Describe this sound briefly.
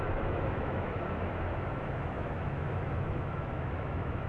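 F-35B Lightning II in vertical-landing mode, its F135 engine and shaft-driven lift fan giving loud, steady jet noise with a faint whine as it hovers and descends over the runway.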